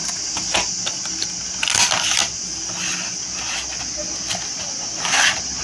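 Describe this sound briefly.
Hands unpacking a boxed SSD, sliding its clear plastic tray out of the cardboard box.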